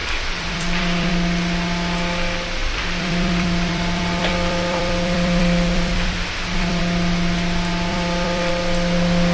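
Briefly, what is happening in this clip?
A low, steady droning hum on one held pitch.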